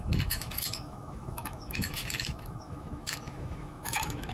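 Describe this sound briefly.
Ice cubes scooped with a metal spoon from a glass bowl and dropped into a glass beaker of iced coffee: scattered clinks and clatters of spoon, ice and glass.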